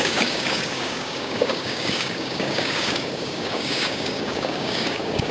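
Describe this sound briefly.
Wind gusting on the microphone over choppy open water, with waves splashing.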